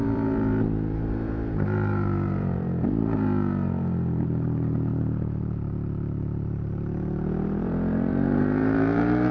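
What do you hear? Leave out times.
KTM 1290 Super Duke R's V-twin engine accelerating hard through the gears: the pitch climbs and drops suddenly at each shift, several times over.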